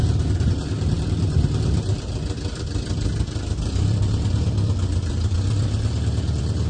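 A 1967 Volvo 122S's four-cylinder engine running at low revs as the car moves off slowly. Its note drops back about two seconds in and picks up again about four seconds in.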